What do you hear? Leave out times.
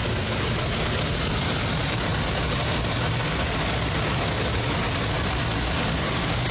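Steady wind rush and a droning propeller engine heard from inside a glider's cockpit while it is towed up, with a thin high whistle held over it.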